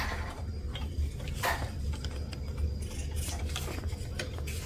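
Radio-controlled truck driving slowly across a laminate floor: a low steady hum with faint scattered ticks, and one short rush of noise about one and a half seconds in.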